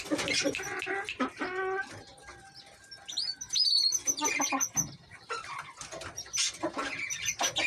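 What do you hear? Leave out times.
Aviary finches, European goldfinches and canaries, chirping and twittering with rapid high trills, mixed with lower-pitched calls at several points.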